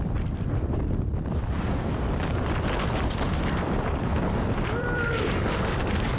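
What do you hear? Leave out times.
Wind rushing over the microphone of a camera worn by a snowboarder riding downhill, mixed with the board sliding and scraping over the snow.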